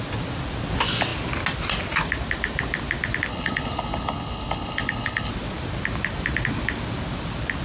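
iPhone 11 Pro Max on-screen keyboard clicking as it is typed on: quick runs of faint, short ticks, several a second, in four bursts. About one and a half seconds in come two louder sharp clicks, from the phone being handled.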